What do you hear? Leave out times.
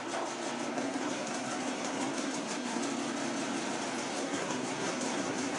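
Milling machine spindle motor switched on and running steadily, with a spinning face cutter just skimming the top of an aluminium part to touch off the depth. It is a steady machine hum over a broad hiss, starting suddenly.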